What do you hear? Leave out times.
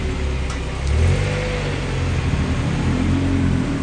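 Mazda Miata four-cylinder engines moving on a shop floor. A stock 1.6 Miata drives off.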